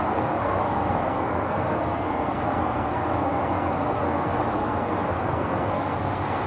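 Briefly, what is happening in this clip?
MTR M-Train heard from inside the passenger car while running through a tunnel: a steady rumble of wheels and running gear.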